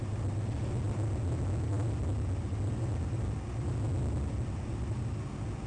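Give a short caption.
Washington Metro train running along the track, heard from inside the car.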